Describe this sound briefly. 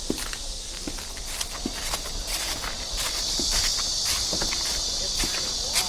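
Irregular footsteps over a steady, high-pitched insect hum.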